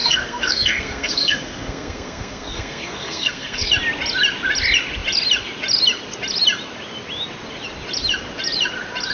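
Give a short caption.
Wedge-tailed eagle chick calling.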